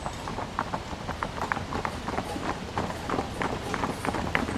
Kohlscheid / Würselen Wurmtal
four-in-hands marathon competition CHIO Aachen